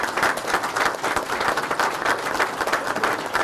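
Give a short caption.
A large audience applauding: dense, even clapping.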